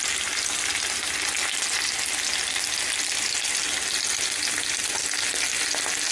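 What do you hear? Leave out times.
Bacon, hash browns and eggs sizzling in a frying pan, the bacon frying in its own fat with a steady crackle and scattered pops.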